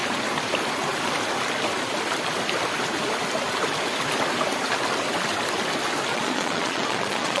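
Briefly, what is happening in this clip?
Steady rush of a stream flowing.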